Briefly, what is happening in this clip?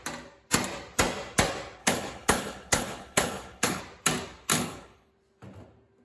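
Hand hammer striking a steel sheet-metal patch panel.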